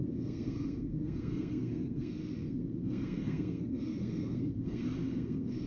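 A person breathing in quick, regular breaths, a breath sound about every second, showing a breathing pattern seen near the end of life. A steady low hum runs underneath.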